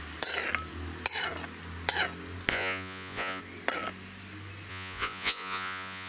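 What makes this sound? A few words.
spoon and bowl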